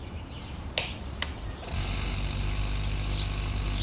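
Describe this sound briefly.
Birds chirp in short, high calls repeating irregularly.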